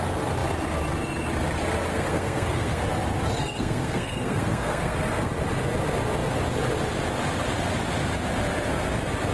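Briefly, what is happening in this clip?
Busy city street traffic: a city bus pulling away from its stop and cars passing, a steady, dense din of vehicles.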